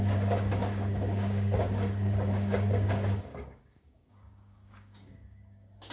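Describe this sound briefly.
Sangiorgio S5510I front-loading washing machine tumbling sheets in water, its drum motor humming steadily with the rustle and slosh of the wet load.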